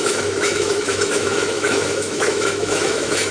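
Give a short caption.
Tomato sauce simmering in a pan under a glass lid, its bubbles popping in many small irregular ticks over a steady low hum.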